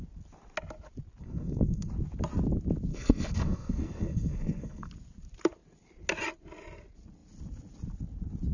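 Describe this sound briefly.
Metal clinks of an aluminium pot lid and a metal ladle against an aluminium pot as soft butter is scooped out, a handful of separate sharp knocks, over a louder low rumbling background.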